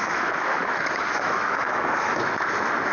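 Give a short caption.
Ice hockey skate blades scraping and gliding on the ice, a steady hiss, with scattered sharp clicks of sticks and puck.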